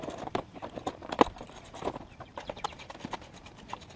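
Ratchet wrench clicking in short irregular runs as a bolt is backed out of the scooter's plastic floorboard cover, with one sharper knock about one and a half seconds in.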